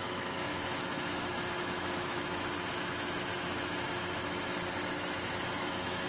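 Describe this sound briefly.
Truck engine running steadily, driving the hydraulics of a truck-mounted crane as it hoists a test weight block.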